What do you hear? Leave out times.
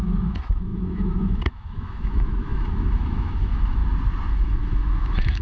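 Heavy wind buffeting on an action camera's microphone as a bicycle speeds downhill, a loud steady rumble.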